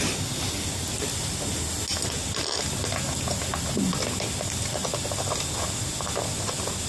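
Light scattered clicks and scrapes of hands handling a metal engine housing cover as it is screwed back into place by hand, with a couple of sharper clicks about two and two and a half seconds in.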